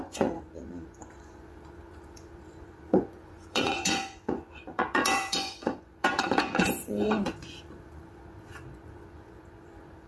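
An enamel plate set down with a knock, then a stainless steel bowl and wooden spoons clattering against the enamel plate in a run of clinks as saucy noodles are tipped out.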